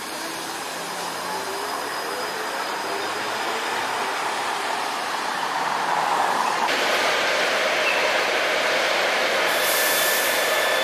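An electric trolleybus pulls away, its motor whine rising in pitch, with passing car traffic. About six and a half seconds in this gives way to a light-rail train in an underground station: a louder, steady rumble with high whining tones held over it.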